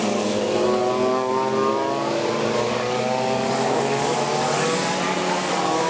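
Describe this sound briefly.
Racing car engines at high revs, one rising slowly in pitch through a long acceleration, over a steady hiss.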